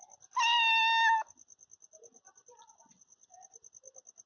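A cat gives one long, steady meow about half a second in, lasting nearly a second. Underneath, crickets chirp continuously in a high, even pulse.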